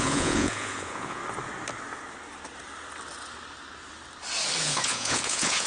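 A motor vehicle's engine running, cut off abruptly just under a second in. A quieter hiss follows, and from about four and a half seconds in a run of knocks and clatters.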